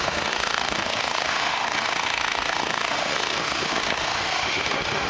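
Helicopter in flight, its engine and rotor running steadily under a heavy rush of wind on the microphone.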